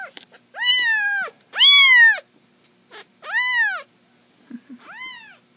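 Three-week-old kitten meowing: about five high, squeaky cries in a row, each a short call that rises and falls in pitch. The loudest comes about two seconds in, and the last is fainter.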